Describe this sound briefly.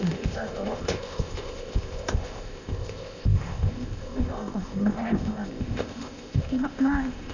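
Metal spatula stirring and scraping thick buffalo-meat achar around a steel wok while it sizzles, with repeated sharp clicks of the spatula against the pan.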